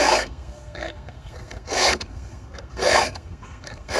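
Bahco saw file rasping across the steel teeth of a hand saw during sharpening: four short strokes about a second apart, each stroke dressing two teeth at once.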